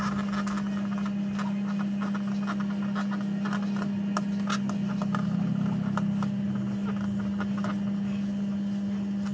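Whiteboard marker squeaking and ticking in short strokes as it writes letters, over a steady low hum.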